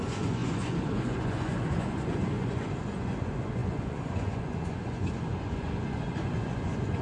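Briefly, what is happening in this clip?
Passenger coaches of a departing train rolling past, steel wheels clicking over the rail joints.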